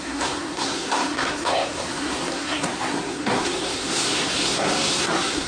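A Briard's claws and sneakers tapping and scuffing on a hard stone floor as the dog, standing on its owner's feet, shuffles along with him: irregular clicks and knocks with a scraping scuff near the middle, over a faint steady hum.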